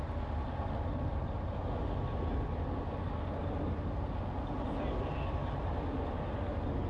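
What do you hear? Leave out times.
Detroit Diesel Series 60 inline-six engine of an aluminium fishing boat running under way, with water rushing along the hull.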